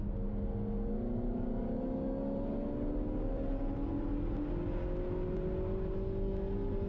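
Race car's engine on track, climbing steadily in revs through one long pull and dropping back in pitch near the end as it shifts up, over a constant low rumble.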